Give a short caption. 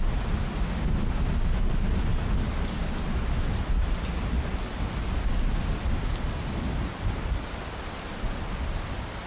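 Steady rain with rolling thunder.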